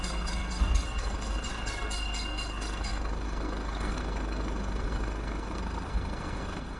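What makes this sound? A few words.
toy train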